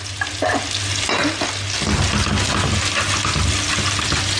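Sliced mushrooms scraped off a plate with a spatula into a hot frying pan, then stirred around the pan with a gentle sizzle. A few separate scrapes and taps come first, and the stirring grows busier about two seconds in.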